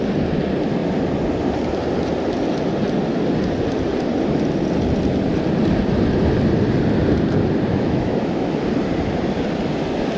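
Steady noise of wind buffeting the microphone over surf washing up the beach, with no break or change.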